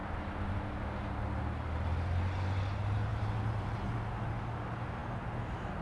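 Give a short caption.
Car engines running nearby: a steady low hum that shifts in pitch.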